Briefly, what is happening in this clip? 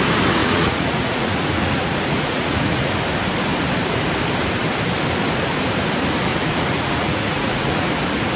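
A river flowing, an even, steady rush of water.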